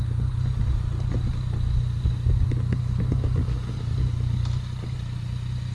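Motorcycle engine idling steadily, just restarted after the empty tank was refilled with petrol. Irregular knocks and rattles sound over it between about one and four seconds in.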